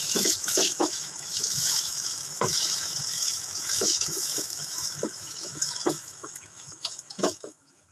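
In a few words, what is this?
water tap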